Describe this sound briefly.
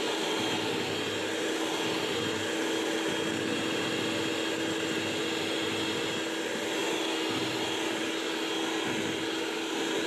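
Electric hand mixer running steadily at constant speed, its twin wire beaters churning flour, milk and water into dough in a bowl. It makes a loud, even motor hum with a steady pitch.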